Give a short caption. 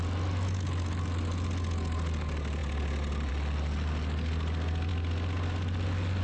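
Rayco RG50 stump grinder at work, its cutter wheel grinding into a tree stump and throwing wood chips. A steady deep engine drone, its pitch shifting slightly a few times, under a continuous rough grinding noise.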